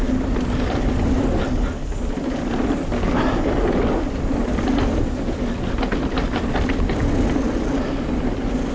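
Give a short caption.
Bicycle being ridden: a steady low rumble and hum of the tyres rolling, with wind on the microphone and scattered clicks and rattles.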